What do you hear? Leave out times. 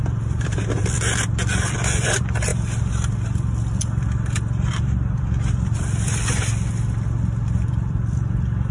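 Rustling and scraping of a paper takeout bag and a white takeout box being handled and opened, in bunches of crinkly handling noise. A steady low hum of a car runs underneath.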